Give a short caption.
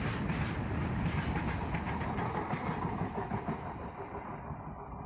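Train of tank wagons rolling past close by, the wheels clattering steadily over the rail joints.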